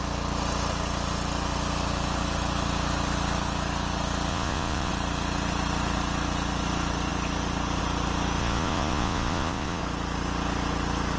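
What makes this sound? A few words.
water pump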